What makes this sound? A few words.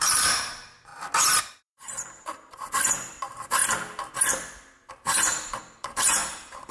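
saw file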